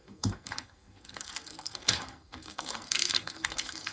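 Plastic vacuum storage bag full of clothes being handled as its press-seal zip closure is pinched shut: a few sharp clicks in the first second, then rustling, crinkling plastic.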